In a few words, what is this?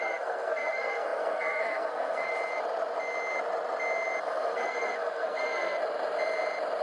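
reversing beeper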